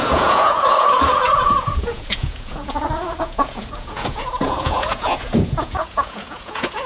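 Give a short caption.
A flock of chickens in a coop clucking and calling.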